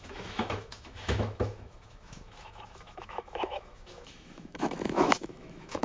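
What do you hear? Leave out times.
Handling noise: irregular clicks, taps and rustling as a washing machine's plastic water-level pressure switch and its tube are moved about on the machine's lid.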